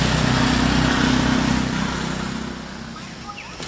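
A motor vehicle's engine running steadily, fading away about two-thirds of the way in, followed by a few short high chirps near the end.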